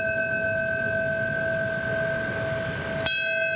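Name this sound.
bell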